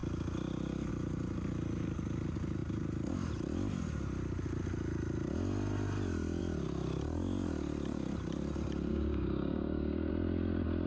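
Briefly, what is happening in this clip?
2006 Honda CRF250R single-cylinder four-stroke dirt bike engine being ridden hard, its pitch rising and falling again and again with the throttle.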